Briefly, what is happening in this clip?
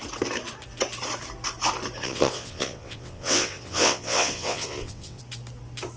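Cardboard router box and its molded pulp tray being handled: scattered rubs, taps and rustles of paperboard, over a steady low hum.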